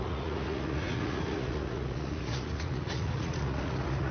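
Steady low rumble of road traffic passing close by, with a few light clicks of hands handling food and dishes.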